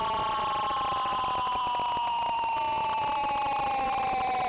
Sound effects > Natural elements and explosions
Extremely Loud Noise 3
Loud, Edited, Firework